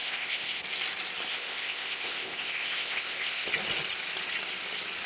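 Pork chunks sizzling steadily in hot oil in a nonstick frying pan, with fine crackling throughout, as the meat browns.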